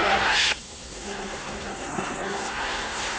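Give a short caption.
Oxy-fuel cutting torch hissing.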